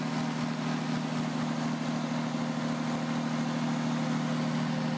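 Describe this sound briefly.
Six-cylinder diesel engine of a Volvo 135 kVA three-phase generator set running steadily at constant speed, heard close up.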